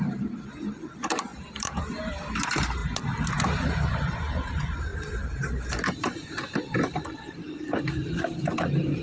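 Irregular clicks and clinks of a socket tool and metal parts being handled at a car's handbrake lever, over a low steady hum.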